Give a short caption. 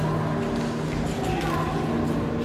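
Background ambience of a large underground stone cistern hall.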